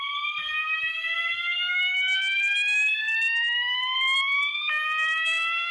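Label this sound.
fire alarm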